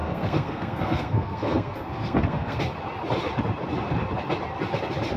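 Passenger train running on a railway bridge, heard from the coach: a steady rumble of wheels on rail with frequent short clacks.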